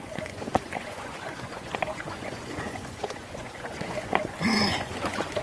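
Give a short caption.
Paddling on a river: paddle strokes splashing in the water.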